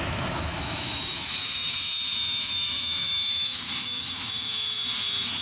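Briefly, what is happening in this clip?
English Electric Canberra's twin Rolls-Royce Avon turbojets at taxi power as the jet rolls past, a high whine over a low rumble. The rumble swells as it passes close.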